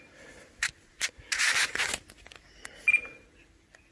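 Spektrum DX9 radio transmitter giving short high beeps as it is operated, one at the start and another about three seconds in. In between come two sharp plastic clicks and a brief rubbing scrape from handling the transmitter.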